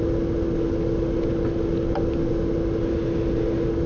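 Steady background hum with a constant tone and an even hiss, with one faint click about two seconds in.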